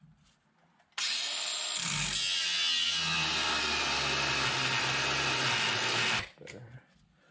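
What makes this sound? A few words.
angle grinder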